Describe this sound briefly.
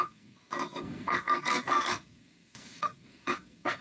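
Toy sword blade scraped back and forth across a metal padlock in about a dozen irregular rasping sawing strokes, some short and some longer, with brief pauses between them. The blade does not cut the lock: it is too dull.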